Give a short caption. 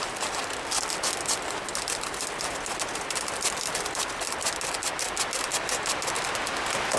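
Crackling and fine scraping clicks while tinder and kindling are being worked to start a campfire.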